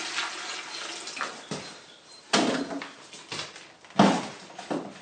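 Water pouring from a watering can into a plastic bucket of dry ready-mixed screed for about two seconds, then stopping. Two sharp knocks follow, the second one the loudest.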